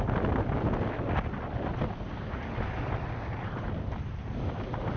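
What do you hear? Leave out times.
Steady wind buffeting the microphone on the deck of a sailing catamaran under way, over the rush of the sea along the hulls.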